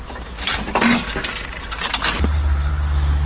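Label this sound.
kitten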